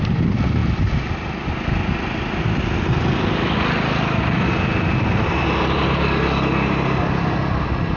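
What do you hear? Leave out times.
Wind gusts buffeting the microphone, with a motor vehicle passing along the road.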